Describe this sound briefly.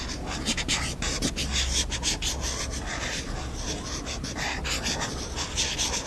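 Marker pen writing on paper.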